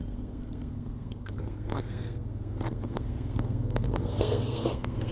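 Close-miked eating sounds: fingers picking at rice and grilled fish with small clicks, then a mouthful chewed wetly, with a louder burst of mouth noise about four seconds in.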